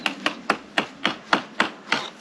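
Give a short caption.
Power tools working on a pallet-and-aluminium solar panel mount.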